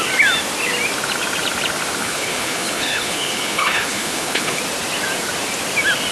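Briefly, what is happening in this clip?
Songbirds calling throughout in a dawn chorus: repeated short down-slurred chirps and quick trills.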